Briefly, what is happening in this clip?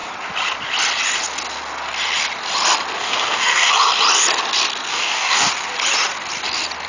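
Losi Mini 8ight electric RC buggy running laps on a dirt track: motor and gear whine mixed with tyres scrabbling on dirt. It swells several times as the car comes near, with short knocks from bumps and landings.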